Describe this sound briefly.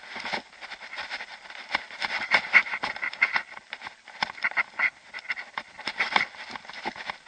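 Mountain bike rolling over a gravel forest track, picked up by a bike- or body-mounted action camera: a dense, irregular clatter of small knocks and rattles with no low rumble.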